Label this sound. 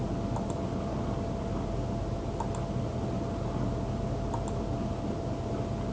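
computer mouse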